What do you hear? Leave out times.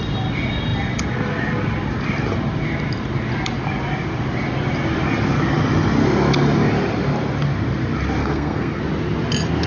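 Steady street traffic noise with short vehicle horn toots.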